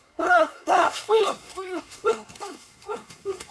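A rapid series of wordless vocal cries, about three or four a second, each rising and then falling in pitch. Several overlap and are loudest about half a second in.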